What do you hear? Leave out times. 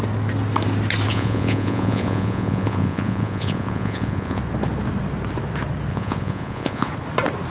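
Tennis balls struck by rackets and bouncing on a hard court: sharp pops scattered through.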